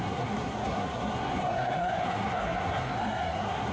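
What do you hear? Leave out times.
Toyo Rapid Railway 2000 series electric train heard from inside the car: the traction motors' whine climbs steadily in pitch as the train gathers speed, over the rumble of the wheels on the rails.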